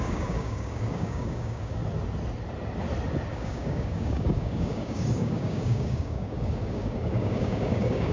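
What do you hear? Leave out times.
EH500 electric locomotive passing at speed while hauling a container freight train.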